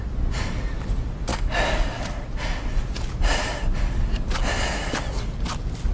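A man breathing hard, about one loud rough breath a second, over a low steady rumble.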